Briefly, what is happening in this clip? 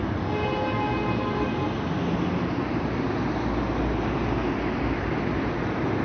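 Road traffic on a wide multi-lane city avenue.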